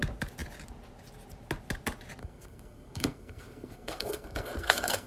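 Trading cards and packs being handled by hand: scattered light clicks and soft rustles. Near the end, a hand reaches into the cardboard retail box to pull out a card pack.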